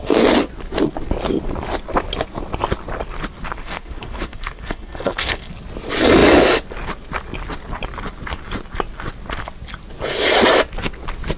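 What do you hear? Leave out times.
Close-miked eating of cold raw-fish soup with thin wheat noodles: steady wet chewing with crunchy bites, broken by several loud noodle slurps.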